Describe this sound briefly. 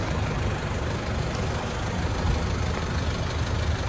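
Nissan QD32ETI 3.2-litre four-cylinder turbo diesel idling with a steady low, pulsing rumble.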